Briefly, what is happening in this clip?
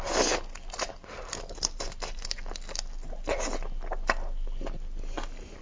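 Biting and chewing of whole raw shrimp, the shells crunching and crackling in many small bites.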